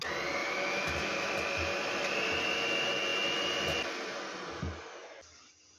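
Electric hand mixer running with its beaters whisking egg in a glass bowl. The motor's whine rises slightly in pitch, then cuts off about three and a half seconds in, and the noise tails off over the next second or so.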